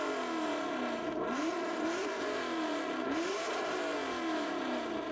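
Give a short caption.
A car engine revved hard over and over through a loud exhaust.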